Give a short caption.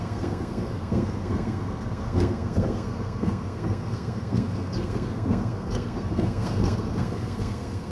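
Car driving along: steady, low engine and road noise heard from inside the cabin.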